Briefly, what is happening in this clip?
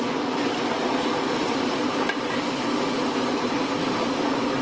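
Large aluminium cooking pot of meat and stock at a hard rolling boil: a steady rushing, bubbling noise, with an occasional faint knock.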